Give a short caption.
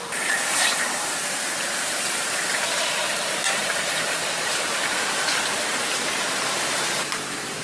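Food sizzling in hot oil with a steady hiss, while metal utensils and pans clink and scrape.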